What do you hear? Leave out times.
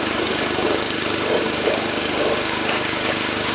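Gas-engine pressure washer running while its wand sprays water at a car's wheel well.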